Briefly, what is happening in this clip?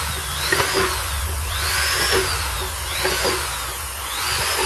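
Corded electric drill boring holes in a large plastic water jug, run in short trigger bursts.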